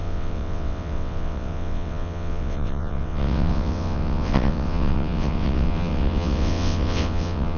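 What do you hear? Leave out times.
Heavy storm surf crashing against and over a seawall in strong wind: a steady low roar, with a few short sharper crashes.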